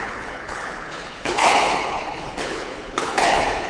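Squash ball being struck by rackets and hitting the court walls: a string of sharp knocks with a short ringing echo off the court walls. The loudest cracks come about one and a half seconds in and again near the end.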